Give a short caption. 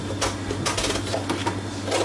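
Kitchen knife peeling strips of skin off a hand-held eggplant.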